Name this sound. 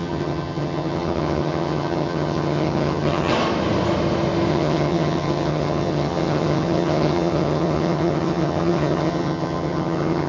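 drilling rig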